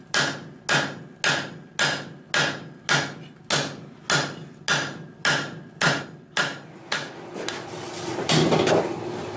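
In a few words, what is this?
hammer on anvil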